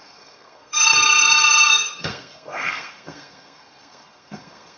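A phone ringing with a bright, trilling bell-like ringtone for about a second. It is followed by soft knocks and rustling as a person shifts and gets up off a sofa.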